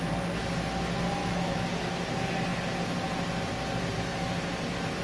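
Steady hum of running machine-shop machinery, with several constant tones that hold without change.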